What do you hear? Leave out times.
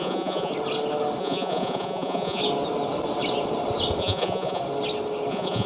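Small songbirds at a feeder giving many short, high chirps and call notes, scattered throughout. A low droning hum of several steady tones runs underneath for much of the time.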